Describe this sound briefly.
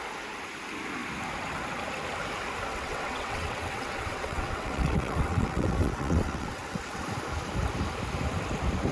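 Small waves washing onto a shallow shore.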